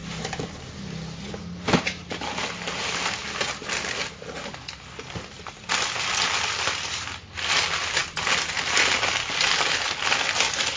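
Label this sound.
paper wrapping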